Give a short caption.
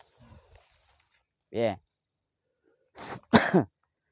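A man's coughing and throat-clearing.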